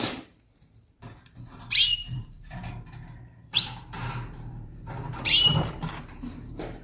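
Pet canaries calling: four short chirps about two seconds apart, each a quick downward sweep ending on a brief held high note. A few soft rustling clicks come at the start, over a faint low hum.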